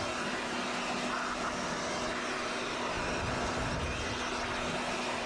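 Handheld blower running steadily, a loud rush of air with a faint motor hum, blowing dust off a jet ski's hull. It is switched off and winds down near the end.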